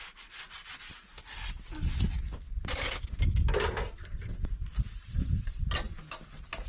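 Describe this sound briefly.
Metal dishes being scrubbed by hand: repeated rough rubbing and scraping of a scourer inside a metal cup, coming in patches.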